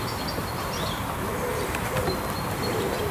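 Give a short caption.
Birds calling in the park trees.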